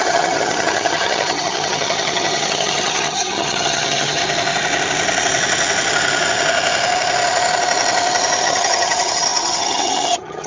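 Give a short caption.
Benchtop bandsaw running with a steady hum, its blade cutting through wood: first a curve through pine.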